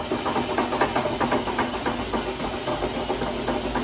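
Battery-powered cordless drill running at low speed, turning the horizontal bandsaw's vise handwheel through a hockey-puck adapter to drive the movable jaw closed. A steady whir with a fast regular ticking.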